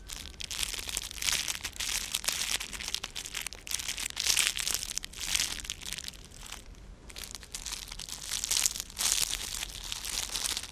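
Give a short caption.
Clear plastic bags around squishy toys crinkling as they are handled, in irregular crackling runs with a few short pauses.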